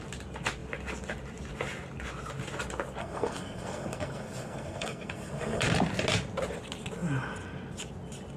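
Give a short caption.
Scattered light clicks and rustles of a CD case and its paper booklet being handled, over a faint steady background hum.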